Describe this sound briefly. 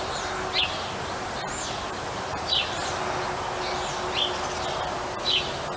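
Birds chirping in a dawn chorus.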